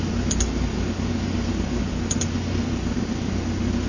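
Computer mouse clicking through software settings: two faint double clicks about a second and a half apart, over a low steady hum.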